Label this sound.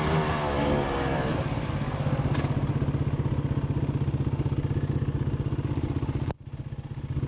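dirt bike engine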